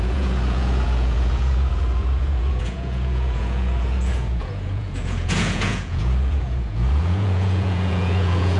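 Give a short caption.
Weidemann compact wheel loader's diesel engine running under load, its pitch rising and falling as the boom works. There are several sharp knocks and clanks.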